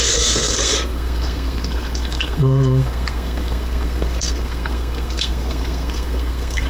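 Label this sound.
noodle slurping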